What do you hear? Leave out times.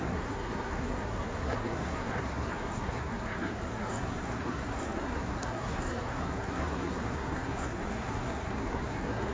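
Steady road and engine noise of a car cruising along a highway, heard from inside the cabin.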